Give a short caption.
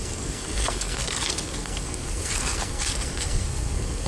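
Irregular rustling and crunching of dry leaves and sticks being handled beside a small wood fire, with a few short sharp crackles.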